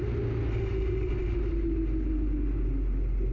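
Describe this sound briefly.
Homemade go-kart's swapped-in 18 hp engine running under load.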